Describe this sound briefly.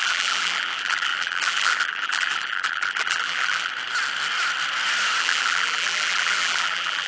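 Autocross buggy's engine racing on a dirt track, its note rising and falling through the gears under a heavy, steady rush of wind on the roof-mounted camera.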